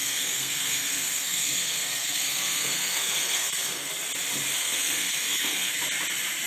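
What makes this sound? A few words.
hiss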